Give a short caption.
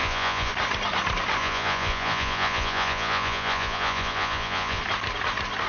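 Buckle-plate paper folding machine running at speed: a fast, even mechanical clatter of rapid ticks over a steady low hum.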